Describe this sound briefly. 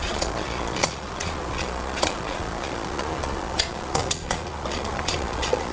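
Small metal bolts being run into an air rifle's metal action block with a hex screwdriver, giving scattered light metallic clicks and ticks as the tool seats in the bolt heads and turns. The bolts are only being seated evenly, not yet tightened. A steady low hum lies underneath.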